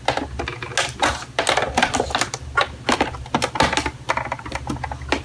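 Sizzix Big Shot die-cutting machine being hand-cranked, the acrylic cutting pads and steel framelit dies passing between its rollers with a run of irregular sharp clicks and cracks, over a faint steady low hum.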